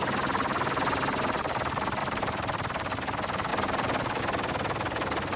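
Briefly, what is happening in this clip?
A helicopter's engine and rotor drone steadily and loudly, with no change in level.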